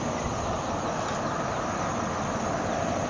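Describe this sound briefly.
Jet engine noise from an Airbus A380-861's four Engine Alliance GP7200 turbofans on final approach.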